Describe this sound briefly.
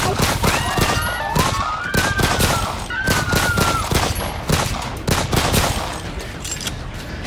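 A fusillade of gunshots.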